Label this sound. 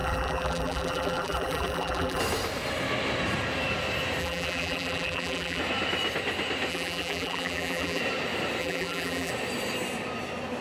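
passenger train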